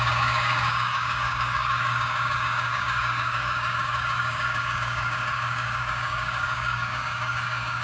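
HO scale model diesel locomotive running slowly along the track while pulling a boxcar and a covered hopper: a steady mechanical running sound with a low hum underneath, easing slightly toward the end.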